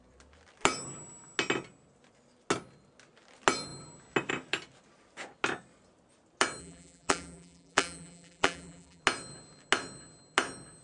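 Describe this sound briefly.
Hand hammer striking hot railroad-spike steel on an anvil, forging it by hand into a tanto blade.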